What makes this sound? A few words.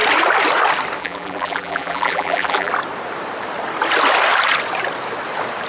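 water waves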